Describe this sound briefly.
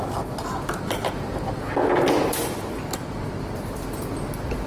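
Scattered clicks and knocks of a lens focus motor and its mount being handled as the motor is swapped for a new one.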